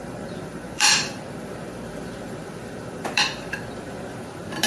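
A metal spoon clinking against a plate as it cuts into a poached egg: one sharp clink about a second in, then softer taps a little past three seconds and near the end.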